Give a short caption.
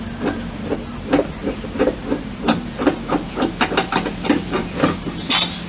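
Hand screwdriver turning a screw out of a loudspeaker cabinet.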